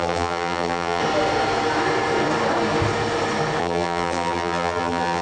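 Robot vacuum cleaner running as it drives across a hard tiled floor: a steady motor whir.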